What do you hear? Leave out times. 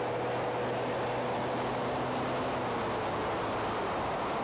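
Electric FPV model plane in flight heard through its onboard audio: a loud steady rush of wind and airflow.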